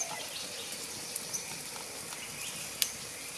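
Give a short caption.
Small wood campfire crackling faintly.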